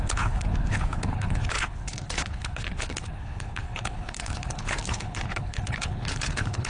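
Camera and tripod handling noise: a run of sharp clicks and knocks over a steady low rumble.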